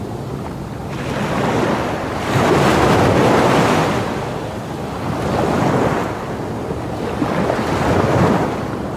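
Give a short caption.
Waves washing in.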